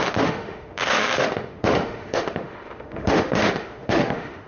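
Aerial fireworks bursting in quick succession: a string of sharp bangs, about eight in a few seconds, with crackling between some of them.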